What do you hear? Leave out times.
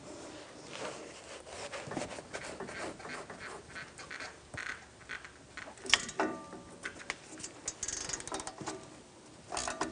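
Hand ratchet on a brake caliper bracket bolt, clicking faintly in short runs between pulls as the bolt is loosened, with a few louder metal clicks.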